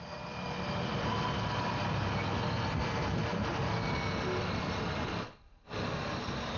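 Ducati Multistrada V4 S motorcycle on the move: its V4 engine and a steady rush of wind on the microphone while riding. The sound cuts out for about half a second around five and a half seconds in.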